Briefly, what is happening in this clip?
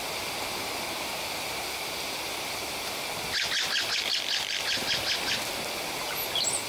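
Wild birds calling: three rapid rattling series of evenly spaced notes, the loudest sounds, with one sharp single call and scattered faint high chirps between them.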